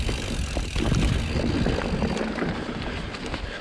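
Mountain bike rolling down a dirt singletrack: a steady rumble of the tyres on the trail, with the bike rattling and clicking over bumps, loudest about a second in.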